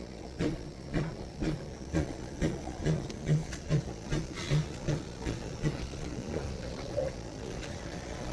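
Narrow-gauge steam locomotive 'Santa Teresa' with a rhythmic beat about two a second over a steady hiss of steam. The beat dies away about six seconds in, leaving only the hiss.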